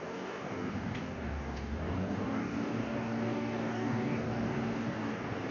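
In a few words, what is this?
engine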